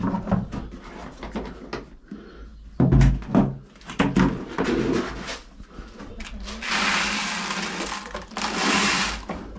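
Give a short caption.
Knocks, clatters and rustling of hands-on work in a chicken coop.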